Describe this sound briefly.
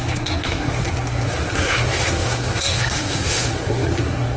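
Metal wrench clinking and ticking against the hose nut and angle stop valve in irregular sharp clicks and clanks while the nut is worked loose; the nuts are seized with rust. A steady low hum runs underneath.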